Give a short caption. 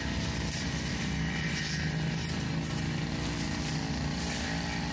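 Two-stroke backpack brush cutter engine running at high speed while its long steel blade cuts through grass and weeds.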